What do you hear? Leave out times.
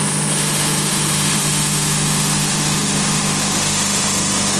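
Aquarium pump humming steadily, a constant low hum over steady water noise from the tank's filter and bubbles.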